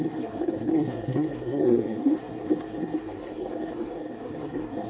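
Underwater water noise picked up by a camera below the surface: a muffled, uneven sloshing and gurgling, low in pitch.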